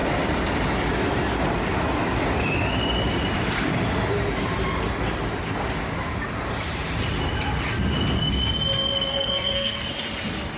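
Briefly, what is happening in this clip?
R32 subway train pulling into an underground station, its wheels and cars running loudly past with a few sharp clicks.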